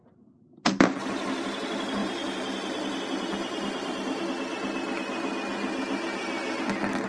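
A small green plastic tube flicked into a spin lying flat on a desk: a sharp knock about half a second in, then a steady whirring rattle against the desk with a whine that falls slowly in pitch as the spin slows, dying away near the end.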